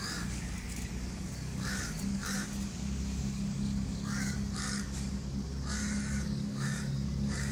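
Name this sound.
bird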